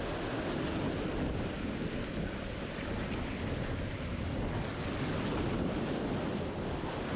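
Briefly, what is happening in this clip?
Sea waves surging and breaking at the shore, with wind buffeting the microphone.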